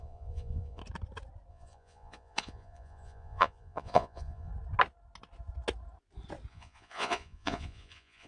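Scattered sharp knocks and clinks of a hand tool on pallet boards, then a rougher clatter of wooden boards handled together near the end.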